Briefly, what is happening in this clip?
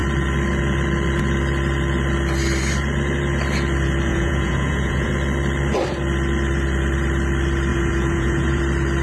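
Volvo EC55C mini excavator's diesel engine running steadily as the arm and bucket work and the upper structure slews round.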